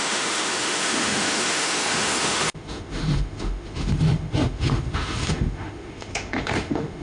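Rain shower head running, a steady hiss of spray that stops abruptly about two seconds in. Then a knife cutting a lemon on a cutting board, a run of knocks and sharp taps.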